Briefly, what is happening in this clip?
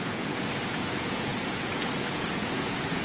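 Steady, even rush of river water pouring over a low dam.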